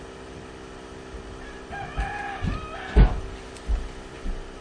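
A drawn-out bird call with a wavering pitch, lasting about a second, starts about one and a half seconds in. A single sharp knock follows just after and is the loudest sound, with a few soft low thumps and a steady hum underneath.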